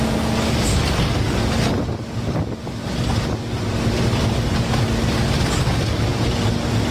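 Truck engine running steadily under way, heard from inside the cab, with wind and road noise over a low, steady hum.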